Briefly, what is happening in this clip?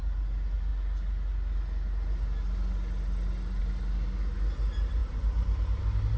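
Engine and road rumble inside the cab of a moving manual light truck, steady and loud.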